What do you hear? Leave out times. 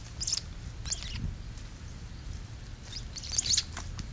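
European starlings feeding at close range, giving short chirps and clicks scattered irregularly throughout, over a low steady rumble.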